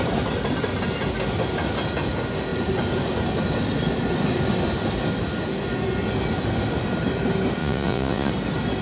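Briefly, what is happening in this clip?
Freight train cars rolling past at about 30 mph: a steady rumble of steel wheels on rail, with clickety-clack as the wheels cross rail joints.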